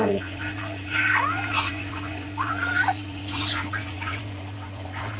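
Kitten mewing: a few short, high-pitched mews between about a half and two and a half seconds in, over a steady low hum.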